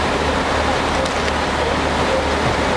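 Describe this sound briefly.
Steady running of a fire engine's motor and water pump, a constant low hum with a few held whining tones that drop in and out, under a continuous hiss of water and steam from the fire being hosed down.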